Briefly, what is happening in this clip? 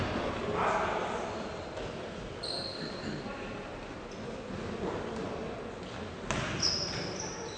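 Futsal ball being kicked and bouncing on a wooden sports-hall floor, with repeated sharp thuds, players shouting and short high squeaks of shoes on the floor, all echoing in a large hall.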